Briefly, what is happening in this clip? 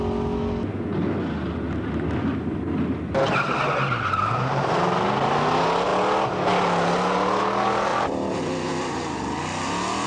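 1960s drag racing cars' engines at full throttle down the strip, climbing in pitch through each gear and dropping at the shifts. Several runs follow one another, with the sound changing abruptly at each cut.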